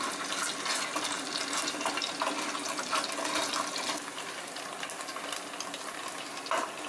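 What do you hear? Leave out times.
Grated garlic sizzling in oil in an aluminium mess tin as it is stirred with a wooden spatula.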